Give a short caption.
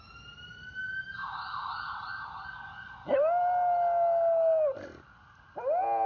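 An ambulance siren wailing, rising and falling slowly in pitch.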